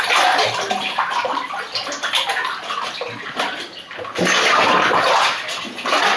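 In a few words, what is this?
water slosh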